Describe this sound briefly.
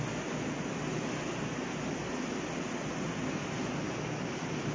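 High-speed ferry under way: steady rushing of the churning wake water at the stern, with the low steady drone of the boat's engines underneath.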